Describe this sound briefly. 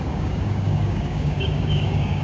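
Road traffic: a steady low hum of vehicle engines and tyres.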